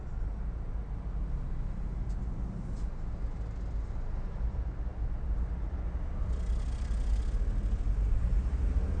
cologne, holzmarkt, rheinuferstr, im verkehr
soundmap: köln/ nrw
verkehrsgeräusche im fahrzeug, im dichten nachmittags verkehr auf der rheinuferstr, parallel fahrt zu baustelle rheinauhafen
project: social ambiences/ listen to the people - in & outdoor nearfield
8 June 2008, 11:53